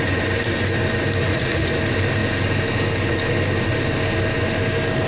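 Kitchen exhaust fan running with a steady hum, with a couple of light clicks about half a second in.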